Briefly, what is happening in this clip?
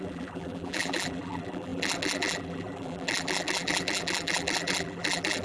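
Still-camera shutters firing in burst mode.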